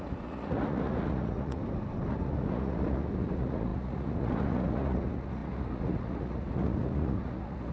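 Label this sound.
wind noise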